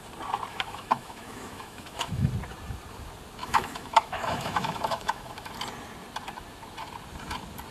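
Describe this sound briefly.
Irregular clicks, small knocks and rustling of hands fitting the battery pack and its wiring into an electric scooter's deck, with a few sharper clicks now and then.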